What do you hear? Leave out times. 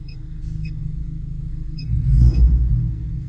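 Mazda MX-5 ND's 2.0 Skyactiv-G four-cylinder, fitted with sharper camshafts and a straight-through exhaust, on a cold-start fast idle, heard from inside the cabin. A steady low drone.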